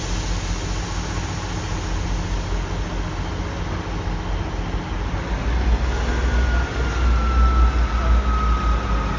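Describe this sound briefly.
Class 158 diesel multiple unit idling at the platform.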